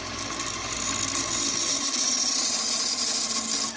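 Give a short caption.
Bridgeport milling machine running.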